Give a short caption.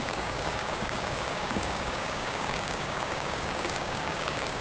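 Steady rainfall: an even hiss of rain with scattered sharper ticks of single drops landing.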